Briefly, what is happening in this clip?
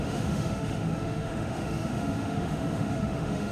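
Steady low rumble of the cooking stove burning under a large pot of chicken gravy.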